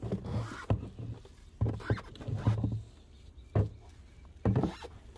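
Small garden shovel digging and turning compost in a plastic bin: rustling of dry leaves and cardboard, broken by irregular sharp knocks of the tool, about eight of them.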